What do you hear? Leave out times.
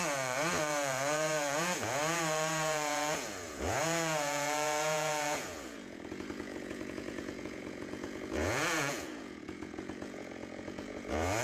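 Chainsaw cutting into the trunk to fell a tree, revved up to full throttle for several long cuts and dropping back to idle between them.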